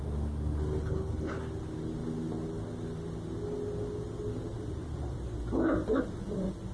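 Cocker spaniel puppy barking: two short, high barks in quick succession near the end, with a fainter one earlier, over a steady low hum.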